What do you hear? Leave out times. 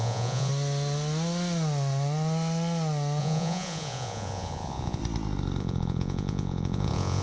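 Gas chainsaw, a two-stroke, cutting chamfers into the ends of log skids.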